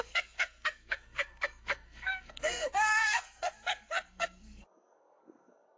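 A person laughing hard in rapid bursts, about four a second, with a longer high-pitched peal about two and a half seconds in; the laughter cuts off abruptly about four and a half seconds in, leaving only faint background noise.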